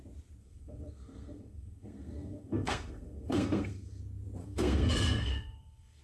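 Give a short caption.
Passenger lift car: several knocks and thuds over a low steady hum.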